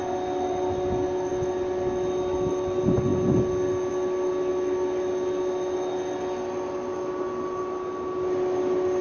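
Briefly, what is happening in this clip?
Kumoya 145 motor car hauling 381-series cars, moving slowly past a station platform: steady electric humming tones over a low running noise.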